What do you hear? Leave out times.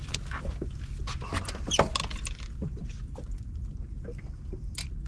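A small sea bass being reeled in and swung aboard a boat.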